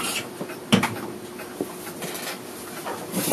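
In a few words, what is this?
handling noise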